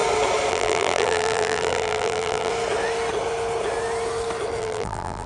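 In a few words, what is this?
electric motor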